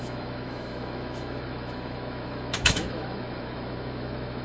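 Steady low hum with a hiss, like a computer fan or room hum. A faint click comes just after the start, and a sharp, louder pair of clicks about three seconds in.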